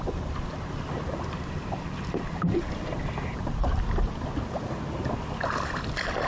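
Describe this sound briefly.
Water lapping against a bass boat's hull, with wind rumbling on the microphone and a few small knocks on the deck.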